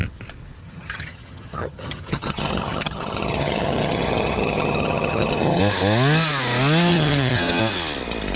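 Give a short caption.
Stihl MS 150 T small top-handle two-stroke chainsaw cutting palm fronds.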